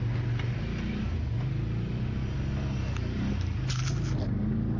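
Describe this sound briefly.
Quad (ATV) engine running under changing throttle while riding over rough ground, its pitch rising and falling.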